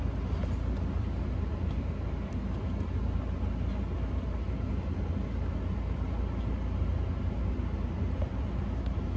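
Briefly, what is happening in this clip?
A 2021 Ford Ranger's turbocharged 2.3-litre four-cylinder idling, heard from inside the cab as a steady low rumble.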